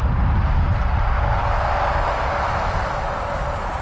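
Wind rumbling against the microphone over a steady mid-pitched hiss, slowly easing off.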